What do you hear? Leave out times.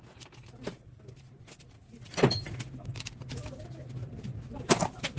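Metal hand tools and engine parts clinking and knocking irregularly as an engine is taken apart, over a steady low hum.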